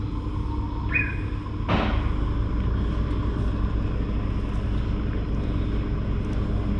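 A steady low rumble that grows louder about one and a half seconds in, together with a sharp knock at that point. A short high chirp comes about half a second in.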